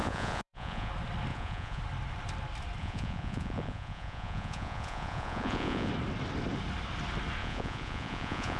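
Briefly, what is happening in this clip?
Wind buffeting the microphone of a camera carried on a moving bicycle, a dense steady rumble with road noise underneath.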